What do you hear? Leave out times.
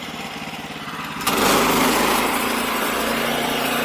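Sawmill engine running steadily.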